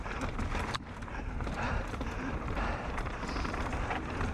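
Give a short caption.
Mountain bike riding fast down a dry, stony dirt trail: continuous tyre noise over loose dirt and rocks, with a steady low rumble and many short rattles and knocks from the bike.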